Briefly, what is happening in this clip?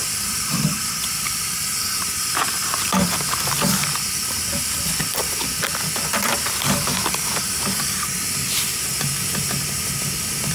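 MSR WindBurner canister stove's gas burner hissing steadily as it heats water for coffee. Scattered sharp clicks, taps and rustles come from coffee gear, a paper filter and a plastic dripper, being handled on the table.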